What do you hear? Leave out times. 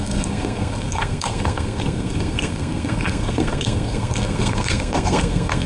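Close chewing and biting of fried street food eaten off a skewer.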